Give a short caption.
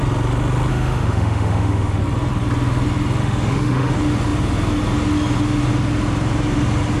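Royal Enfield Himalayan's 411 cc single-cylinder engine running steadily at low speed while the motorcycle rides onto and along a ferry's car deck. Two sharp knocks come late on.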